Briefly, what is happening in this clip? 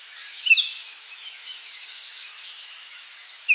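Songbirds singing outdoors.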